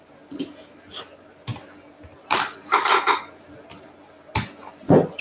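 Typing on a computer keyboard with a few mouse clicks: scattered single keystrokes and a quick run of taps about halfway through, as a value is typed into a property field.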